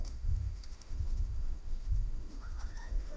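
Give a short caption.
Wind buffeting the microphone as a loud, uneven low rumble.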